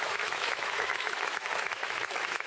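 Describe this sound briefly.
Audience applause: many people clapping steadily.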